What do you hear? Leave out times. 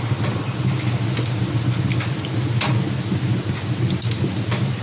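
Wood fire in a fireplace crackling faintly, with scattered sharp pops.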